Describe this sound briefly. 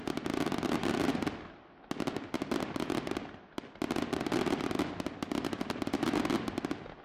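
Aerial fireworks display by Palmese Fireworks: shells bursting in dense, rapid-fire volleys of bangs.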